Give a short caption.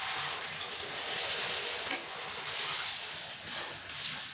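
Chopped leafy greens and onion sizzling loudly in a frying pan over a gas flame.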